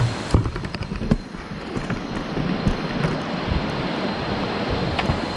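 Footsteps and sharp clicks on a trail, with a quick run of knocks about half a second in and single ticks later, over a steady rushing noise.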